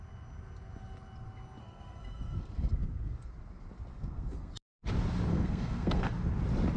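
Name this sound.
ATV engine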